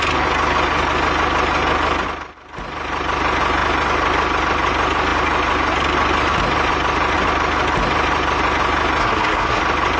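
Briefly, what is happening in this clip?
Diesel tractor engine running with a fast, even beat.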